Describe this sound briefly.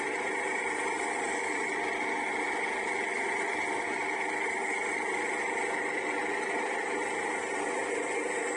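Electric grater running with a steady motor whine, its spinning ribbed head shredding peeled cassava pressed against it.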